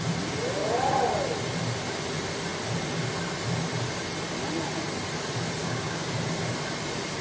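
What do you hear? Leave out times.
Cardboard box cutting machine running: a steady blowing hiss with a constant high whine.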